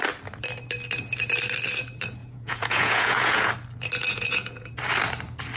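Dried, paint-coated bow-tie (farfalle) pasta dropped by hand into a glass jar, clattering against the glass and each other in several bursts of clinks.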